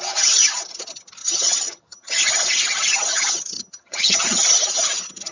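Close handling noise: scraping and rubbing against the phone's microphone in about four bursts of roughly a second each, broken by short silent gaps, the last ending near the end.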